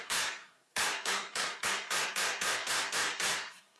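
A ball-peen hammer striking a steel punch against the pin of an AR-15's A2 front sight base: two sharp metal blows, a short pause, then a fast even run of about a dozen blows at roughly four a second. The pin is flared on both sides and will not drive out.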